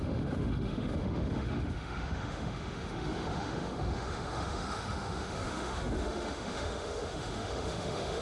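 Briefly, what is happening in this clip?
Airbus A330-300 jet airliner on final approach, its engines at approach power.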